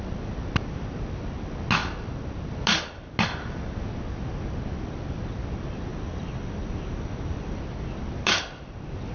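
Shotgun shots of different loudness. A faint crack comes about half a second in. Three shots follow in quick succession between one and a half and three seconds in, the middle one loudest. A single loud shot comes near the end.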